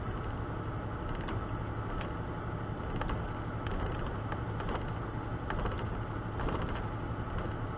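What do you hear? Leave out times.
Steady drone of a semi-truck's engine and road noise heard inside the cab at highway speed, with scattered light clicks and rattles.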